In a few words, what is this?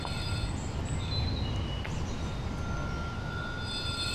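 ambience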